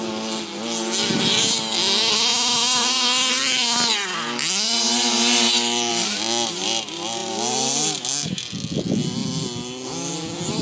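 HPI Baja 1/5-scale RC car's small two-stroke petrol engine running at high revs, its pitch holding steady and then dipping and climbing again several times as the throttle is worked. It is loudest in the first half and grows rougher and lower in the last few seconds.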